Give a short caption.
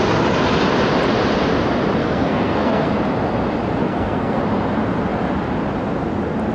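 Boeing 737-800 on final approach flying low overhead: the rush and whine of its two CFM56 turbofan engines swells to full loudness and holds.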